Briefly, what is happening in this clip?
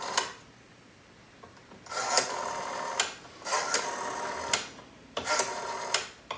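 Rotary telephone dial being turned and whirring back as digits are dialed.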